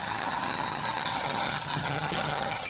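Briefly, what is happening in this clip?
Skateboard urethane wheels rolling over rough asphalt.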